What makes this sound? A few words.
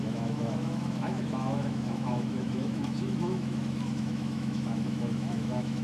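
car engine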